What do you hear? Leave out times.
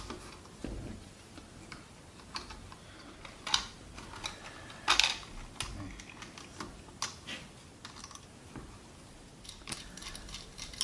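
Irregular light clicks and taps of a transistor clock radio's plastic case and circuit board being handled and taken apart.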